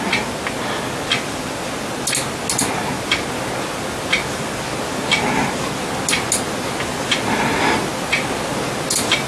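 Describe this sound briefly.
Computer mouse clicking, quietly and a few at a time.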